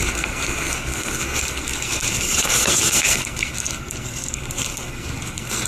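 Plastic courier pouch being torn open and handled, with a burst of loud crinkling and crackling about two and a half seconds in.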